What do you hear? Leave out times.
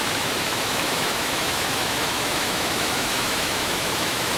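Steady rush of a 22-metre waterfall pouring into the river below, an even hiss of falling water.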